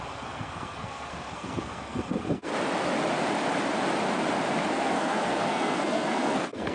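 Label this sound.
river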